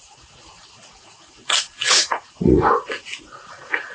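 Thick omnibus's glossy paper page being turned carefully, giving two brief paper crackles about two seconds in. The pages tend to stick together, and peeling them apart makes a cracking sound.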